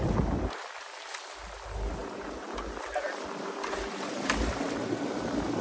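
Wind buffeting the microphone in uneven gusts over the hiss of water from a moving boat.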